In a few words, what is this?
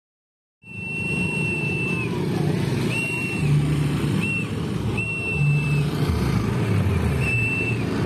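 whistle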